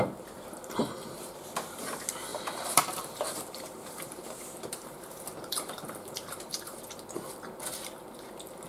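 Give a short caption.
Forks and fingers scraping and clicking on a dark oven baking tray while people pick at nachos, with scattered light knocks and some chewing and crunching between them.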